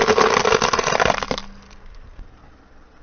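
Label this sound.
pasta crushing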